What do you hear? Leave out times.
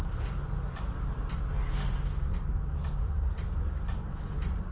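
Tram running along its tracks: a steady low rumble of wheels on rail with scattered light clicks and rattles over it.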